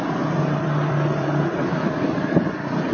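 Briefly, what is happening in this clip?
Street traffic.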